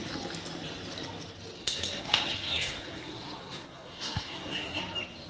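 Birds chirping in the background: a few short falling chirps and brief high notes, with a couple of light clicks over a quiet hum.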